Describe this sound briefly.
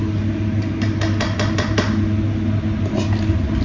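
Fingers mixing rice and fried fish on a steel plate.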